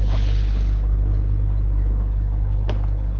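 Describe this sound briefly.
Typing on a laptop keyboard.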